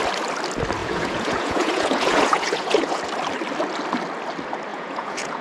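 Riffled river current rushing and babbling steadily right around the microphone, with small scattered splashes and ticks of water.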